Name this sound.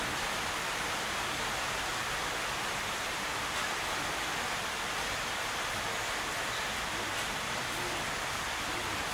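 noise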